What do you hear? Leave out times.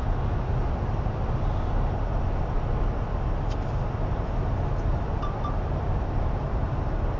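Steady road and engine noise inside a pickup's cab at about 65 mph.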